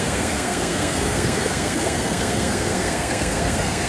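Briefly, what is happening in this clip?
Steady rush of water flowing in an irrigation ditch, an even hiss that holds unchanged throughout.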